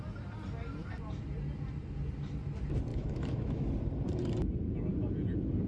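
Jet airliner cabin noise: a steady low engine rumble that grows louder about two and a half seconds in, with faint voices underneath.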